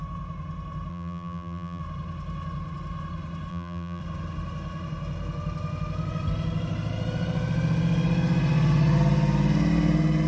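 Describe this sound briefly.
Classic car engines running at low speed on the drive. One car's engine grows louder and passes, with a high whine that rises in pitch as it comes up.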